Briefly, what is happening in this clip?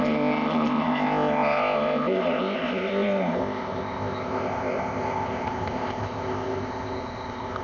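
Radio-controlled model aeroplane flying overhead, its motor and propeller giving a steady high buzz.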